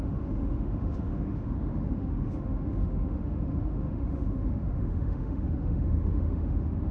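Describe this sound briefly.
Steady road and engine rumble heard from inside a car's cabin while driving at highway speed.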